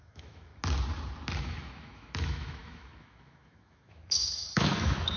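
A volleyball being struck and bouncing: sharp smacks that echo through a large hall, three in the first two and a half seconds and two more close together near the end. A short high squeak comes near the end.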